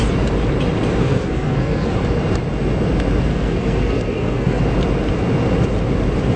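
Steady cabin noise inside a Boeing 717 descending on approach: the rear-mounted Rolls-Royce BR715 turbofans and the rush of air past the fuselage, a deep even rumble with a faint high whine over it.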